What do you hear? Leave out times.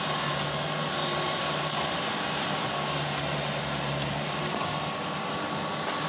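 Bobcat T190 tracked skid steer's diesel engine running steadily under load as it pushes against a tree, with a few short knocks along the way.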